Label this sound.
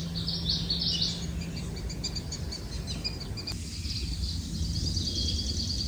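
air conditioner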